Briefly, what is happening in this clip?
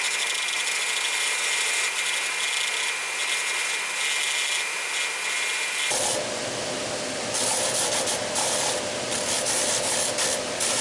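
Wooden intarsia piece being sanded on a spinning drum sander: a continuous rasp of wood against the abrasive sleeve over the running motor.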